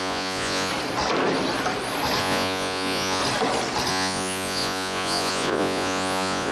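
Electric radio-control touring cars racing on an indoor carpet track, their motors whining up and down in pitch as they accelerate and brake through the corners, with about four brief louder swells as cars pass close or hit the boards.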